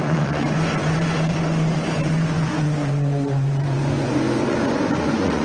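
Twin-engine propeller aircraft flying low, its engines droning steadily; the drone's pitch drops about three and a half seconds in as the plane banks away.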